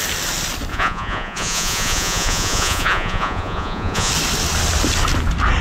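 Pressure washer wand spraying onto concrete in three long hissing bursts, the second right after the first and the third after a short pause, over a low steady rumble.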